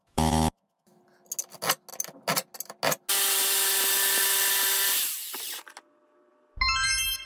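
Handheld electric jigsaw running for about two seconds as it saws into a wooden board, a steady buzzing motor with blade rasp, then winding down. Before it come a short blip and a few sharp clicks of the tool being handled.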